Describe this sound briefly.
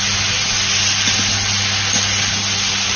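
Potato, pumpkin and drumstick pieces sizzling in hot oil in a steel kadai as they are stirred with a metal spatula, with a couple of light clicks from the spatula. The sautéed vegetables are nearly done before water is added.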